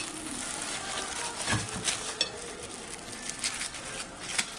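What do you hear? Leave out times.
Plastic cling wrap crinkling and crackling in irregular bursts as hands fold it, together with a leaf, around a fried beef patty.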